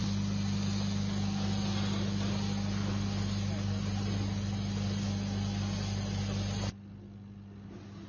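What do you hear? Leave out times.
Vertical form-fill-seal coffee bean packing machine with a four-head linear weigher running.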